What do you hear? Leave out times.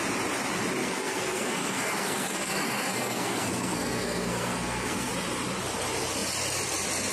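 City street traffic: a vehicle's engine accelerating.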